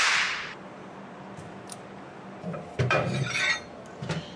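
Metal parts being handled: a clatter of clinking, ringing metal about three seconds in and a smaller knock about a second later as metal plates are picked up. A short rushing burst of noise comes right at the start.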